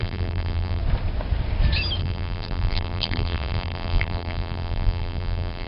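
Short, high bird calls at scattered moments over a steady low rumble, from the seabirds feeding over the lagoon.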